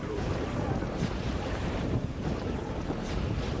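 Wind blowing on the microphone as a steady low rumble, over small sea waves lapping at the shore.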